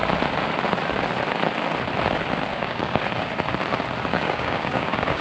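Steady rain falling on an MSR Access 2 tent, heard from inside: an even, unbroken hiss of countless small drop impacts on the tent fabric.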